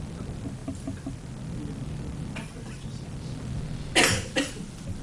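A person coughing twice in quick succession about four seconds in, over the low hum of a meeting room.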